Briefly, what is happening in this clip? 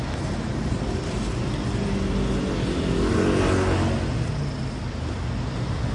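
Wind buffeting a phone's microphone, a steady low rumble that grows louder, mixed with street traffic noise.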